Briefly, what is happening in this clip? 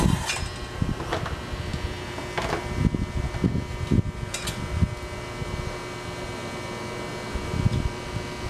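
Irregular knocks and clicks of an amplifier's metal front panel and its circuit board being handled and fitted back into the steel chassis, over a steady background hum.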